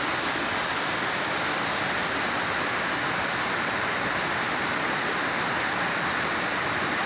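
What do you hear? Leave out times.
Heavy rain pouring steadily.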